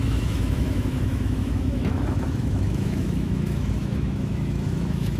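Street traffic: motor vehicle engines running steadily, with one sharp click about one and a half seconds in.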